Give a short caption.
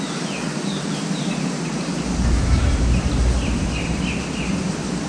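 Small birds chirping in short, quick, downward-sliding notes, in two brief runs, over a steady outdoor background hum.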